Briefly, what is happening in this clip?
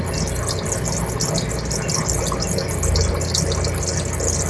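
Aquarium water bubbling and dripping steadily, with the fizz of rising air bubbles.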